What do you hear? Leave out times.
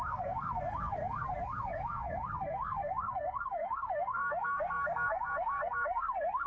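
Police motorcycle siren in a fast yelp.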